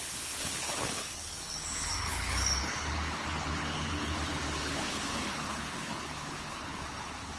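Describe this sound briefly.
Irish Rail 29000 class diesel multiple unit arriving and running past close by, its underfloor diesel engines droning low over the rumble of wheels on the rails.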